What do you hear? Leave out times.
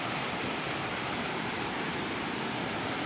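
Small waterfall cascading over boulders.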